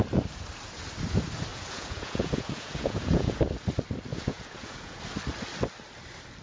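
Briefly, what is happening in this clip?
Car wading through deep floodwater.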